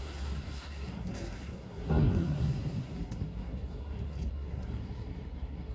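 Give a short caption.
Wind buffeting the microphone over a steady low rumble, with cars driving through shallow floodwater and onto the ferry's loading ramp.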